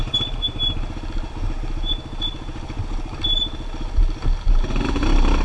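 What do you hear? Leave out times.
Kawasaki KLX125 dirt bike's single-cylinder four-stroke engine running under way, its pitch rising and falling several times as the throttle is opened and eased.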